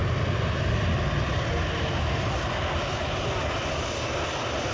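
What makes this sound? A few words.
jet engine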